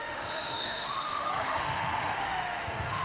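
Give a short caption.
Indoor volleyball match in an echoing gym.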